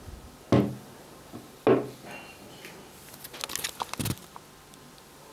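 Glass jar knocked down onto a wooden tabletop twice, two sharp thuds about a second apart, followed by a quick run of clicks and rattles as the jar is handled and laid on its side.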